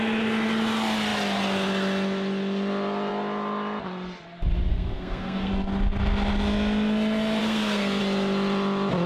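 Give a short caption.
BMW S1000 XR motorcycle's inline-four engine running hard through a series of corners.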